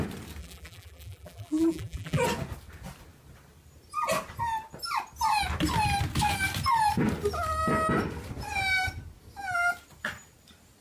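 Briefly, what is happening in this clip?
Miniature dachshunds whining and yelping in a long string of short, high cries that fall in pitch.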